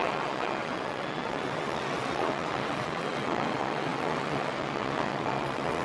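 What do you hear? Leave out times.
Odakyu Romancecar electric express train running along an underground platform: a steady rolling noise of wheels on rail, with occasional clicks and a couple of brief wheel squeals.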